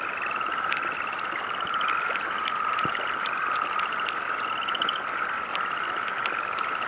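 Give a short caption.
Frogs croaking in a steady chorus.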